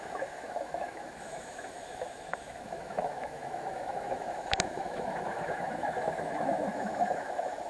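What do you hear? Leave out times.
Underwater sound picked up through a dive camera's housing: a steady low wash of water noise.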